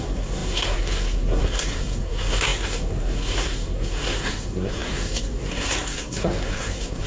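Hand kneading raw ground beef mixed with egg and breadcrumbs in a glass bowl: faint, irregular wet squishing strokes.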